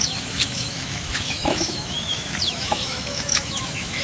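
Small birds chirping, short falling chirps repeating throughout, over light rustling and a few soft clicks from hands sorting leafy greens in a bamboo basket.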